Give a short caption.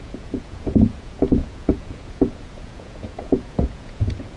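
Irregular underwater knocks and taps, each ringing briefly, heard through a GoPro housing inside a baited fish trap.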